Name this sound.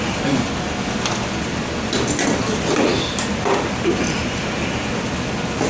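spray gun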